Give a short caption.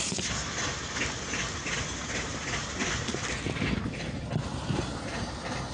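A steady low hum of a small fishing boat's engine.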